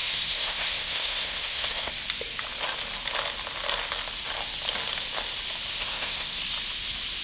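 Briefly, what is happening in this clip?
Carbonated Fanta soda poured from two bottles onto a glass bowl of ice, fizzing with a steady hiss and many small crackles.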